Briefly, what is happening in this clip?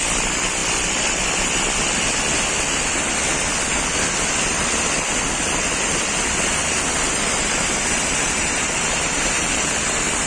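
Hammer drill boring into solid concrete, running steadily under load the whole time.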